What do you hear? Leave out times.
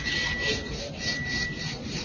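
LEGO Mindstorms Rubik's Cube-solving robot turning and flipping the cube: a steady run of rapid plastic rasping and clicking, broken by brief pauses.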